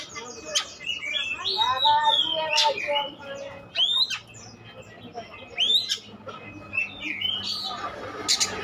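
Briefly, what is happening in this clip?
Oriental magpie-robin singing: a varied run of sharp chirps and quick whistled phrases.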